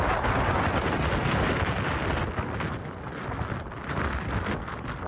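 Blizzard wind gusting hard and buffeting the microphone, a low rumble under a broad rushing hiss of wind and blowing snow; the gust eases a little about halfway through.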